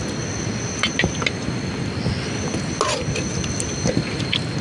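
Metal spoon clinking and scraping against a pan and a steel bowl as food is served. There are three quick clinks about a second in, the loudest single clink with a short ring about three seconds in, and a lighter one near the end.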